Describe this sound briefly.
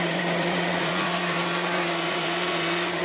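Stroke sander running steadily, its belt pressed by a hand-held pad onto a timber window sash for a first, coarse sanding: an even machine hum that holds level throughout.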